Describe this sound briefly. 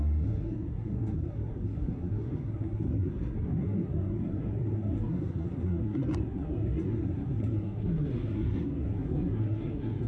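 Steady low rumble of a passenger train running at speed, heard from inside the coach, with a constant hum and occasional faint clicks.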